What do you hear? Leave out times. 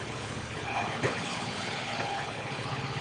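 A steady low hum with a few faint clicks.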